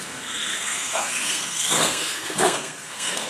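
Radio-controlled monster trucks driving on a concrete shop floor: a high motor-and-gear whine that rises and falls with the throttle, with two sharp knocks as the trucks bump over the course.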